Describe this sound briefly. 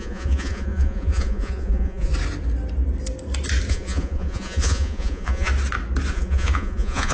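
Irregular sharp plastic clicks and taps as hands handle a Vodafone Huawei R219h pocket 4G MiFi router with its back cover off, over a steady low hum.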